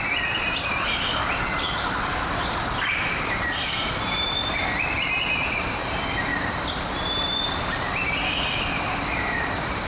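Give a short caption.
Outdoor countryside ambience fading in: small birds singing and chirping over a steady thin high-pitched whine.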